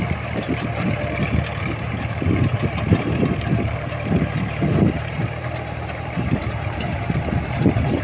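Mahindra Jivo 365 compact tractor's three-cylinder diesel engine running steadily under load while it drives an Ambica rotary tiller through the soil, with uneven low rumbling mixed in.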